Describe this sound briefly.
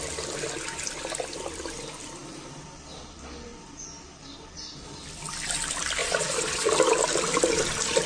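Water from a garden hose running into a latex balloon, filling it.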